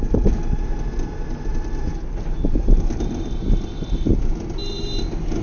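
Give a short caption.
Wind and road rumble inside a moving three-wheeled rickshaw, with scattered knocks and rattles from the body over the road surface.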